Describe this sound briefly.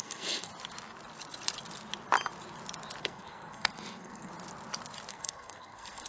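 Small wood fire crackling in a Bushbox XL folding metal stove, with irregular sharp clicks and knocks as sticks are fed into it.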